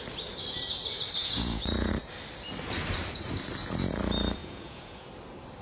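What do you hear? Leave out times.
Songbirds singing: quick repeated high trills and chirps, with a few brief, soft, low muffled sounds in between.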